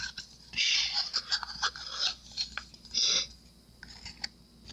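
Plastic stir stick scraping the inside of a paper cup to get the last of the clear resin out: short, faint rasps and small clicks, the strongest about a second in and again just after three seconds.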